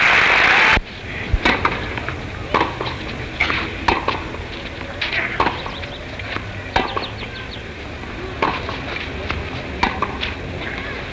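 Crowd applause that cuts off abruptly, then a tennis rally: sharp pocks of the ball struck and bouncing, about one every second or so, over a quiet crowd.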